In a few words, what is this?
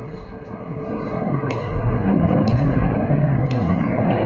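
jet aircraft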